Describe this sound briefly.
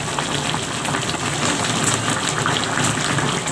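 Chicken pieces simmering in reduced spiced broth in a wok, bubbling and crackling steadily as the liquid boils down, with a metal spatula turning the pieces now and then.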